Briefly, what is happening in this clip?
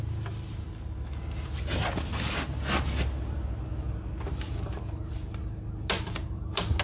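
Irregular sharp clicks and taps of a rubber fridge door gasket being pushed and clipped in behind the plastic door liner, with the liner levered forward, over a steady low hum.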